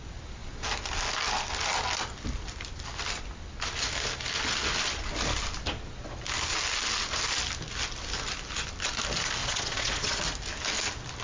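Brown honeycomb kraft packing paper crinkling and rustling as it is pulled out of a cardboard shipping box and handled, in irregular bursts, loudest about five and a half seconds in.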